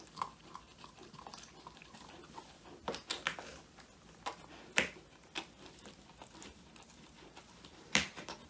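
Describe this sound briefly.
An Old English Sheepdog chewing a homemade whole-quail treat: irregular crisp crunches as the bones break.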